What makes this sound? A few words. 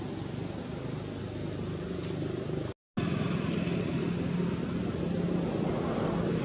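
ambient noise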